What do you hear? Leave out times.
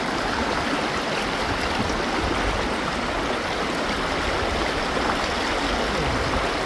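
Shallow stream rushing steadily over stones.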